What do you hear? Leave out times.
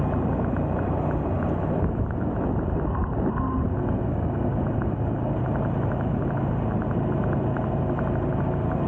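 Royal Enfield Scram 411's single-cylinder engine running steadily while the motorcycle is ridden along the road.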